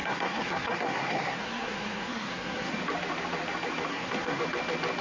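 Stepper motors of a programmable pattern tacker's X-Y feed ticking rapidly as the clamp steps backward through the stitch pattern. There is a short lull about two seconds in, then the ticking picks up again, over a faint steady machine hum.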